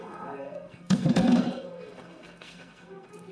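A woman's voice making playful sounds that slide up and down in pitch without clear words, with a louder outburst about a second in, over a faint steady low hum.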